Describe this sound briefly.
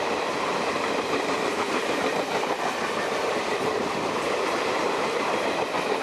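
WDM-3D diesel locomotive's multi-tone horn, an EMD-like honk, sounding as the locomotive approaches at speed.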